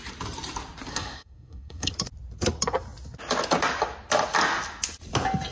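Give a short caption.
Plastic wiring-harness connectors and the cloth-taped loom of a Ford Ranger's front door being unplugged and pulled free by hand: irregular clicks, snaps and rustles.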